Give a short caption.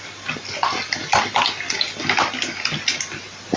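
A hand squeezing and mixing eggs, sugar and oil in a plastic bowl: faint, irregular wet squelches and soft clicks.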